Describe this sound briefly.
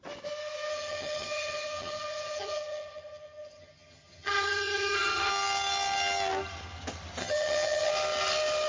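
A train horn and steam locomotive whistle sounding in long blasts as a double-headed train of an electric locomotive and steam locomotive 424 247 approaches.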